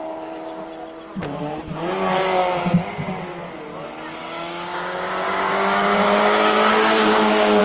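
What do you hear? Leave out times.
Small race cars' engines working hard up a climb. First comes an even engine note.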